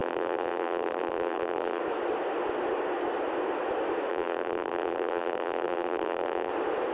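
Steady hiss from a Yaesu FT-897D FM radio receiver with no signal coming in, loud and even. It cuts off abruptly about half a second before the end, as the space station's transmitter keys up and quiets the receiver.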